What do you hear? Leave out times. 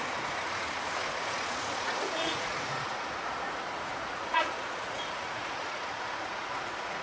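Steady city traffic noise, the hiss of passing cars.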